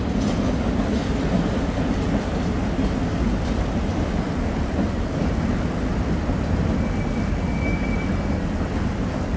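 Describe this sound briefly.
A slow container freight train rolls past on a steep grade, its wheels and cars rumbling steadily, with two brief high wheel squeals.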